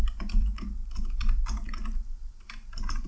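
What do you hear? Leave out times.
Typing on a computer keyboard: an uneven run of quick key clicks with short pauses, over a low steady hum.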